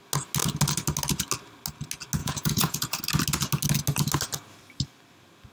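Typing on a computer keyboard: a quick run of keystrokes with a short pause about one and a half seconds in, then a single mouse click about four and a half seconds in.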